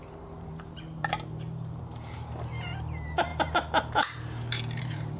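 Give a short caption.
A few sharp clicks and taps of handling.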